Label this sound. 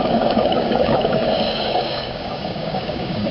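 diver bubbles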